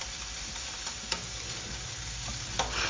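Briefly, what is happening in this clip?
Wire whisk beating thin besan (gram-flour) batter in a glass bowl: a steady wet swishing, with now and then a light click of the whisk against the glass.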